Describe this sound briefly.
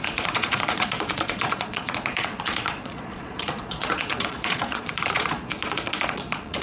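Fast, steady typing on a Knewkey Rymek typewriter-style mechanical keyboard: a dense stream of key clicks and clacks, broken by a few short pauses.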